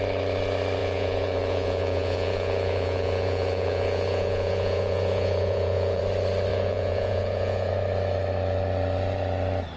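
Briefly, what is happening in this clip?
Case IH Puma 210's six-cylinder diesel engine running hard at steady revs under full load while pulling a weight sled.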